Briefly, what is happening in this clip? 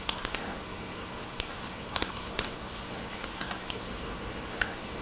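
Computer keyboard keystrokes: irregular clusters of faint clicks over a steady hiss.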